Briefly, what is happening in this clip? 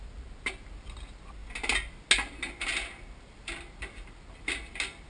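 Scattered clicks and knocks with bouts of scraping and rustling as the metal parts of an electric smoker and oak sticks are handled.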